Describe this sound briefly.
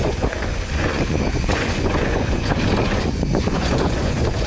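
Wind buffeting the microphone over the rumble of a mountain bike riding down a dirt trail, with many small clicks and knocks from the tyres and bike.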